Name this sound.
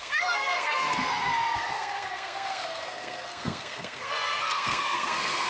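child yelling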